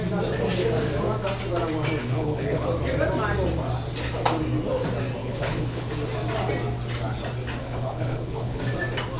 R. Frei Caneca - Consolação, São Paulo - SP, 01307-003, Brasil - Padaria na Rua Frei Caneca
#soundscape #paisagemsonora #padaria #bakery #saopaulo #sp #brazil #brasil